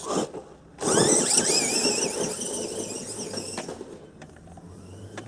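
Tamiya Lunchbox RC monster truck's electric motor and gearbox whining: two short blips of throttle, then a long run with a high whine climbing in pitch as it accelerates away, fading with distance.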